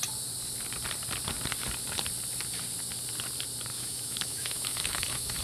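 Chicken sizzling on a grill, with fat crackling and popping irregularly several times a second until near the end. A steady chorus of crickets runs behind it.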